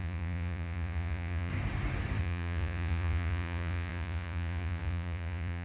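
Steady low background rumble with an even hiss, with no distinct events.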